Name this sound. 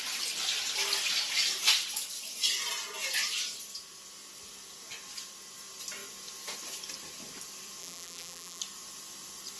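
water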